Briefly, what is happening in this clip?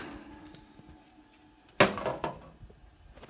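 Kitchen oven's metal rack and baking sheet being handled with an oven mitt.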